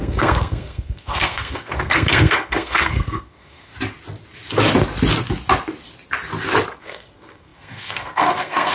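Paper sheets and cardboard box parts being handled: irregular rustling and soft knocks as board-game pieces are packed into their box and a cardboard lid is laid on.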